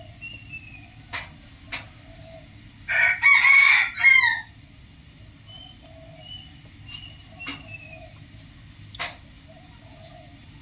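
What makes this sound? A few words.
rooster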